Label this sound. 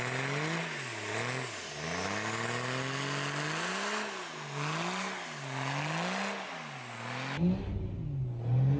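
truck engine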